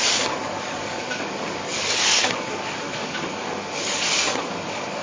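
Suction-feed collating machine running: a steady mechanical clatter with a short hiss of air about every two seconds, three times, as its pneumatic suction feed heads cycle.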